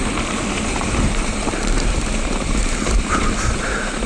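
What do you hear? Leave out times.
Electric mountain bike rolling fast down a dry, rocky dirt trail.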